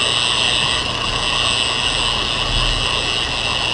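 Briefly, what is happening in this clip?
Steady hiss of background noise with a few faint, high, steady whining tones and a faint low hum underneath; no speech.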